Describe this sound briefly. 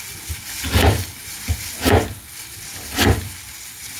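Kitchen knife chopping a carrot on a plastic cutting board in slow, irregular strokes. Light taps come first.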